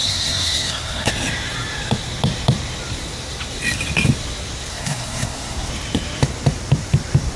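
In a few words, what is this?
woodworking tool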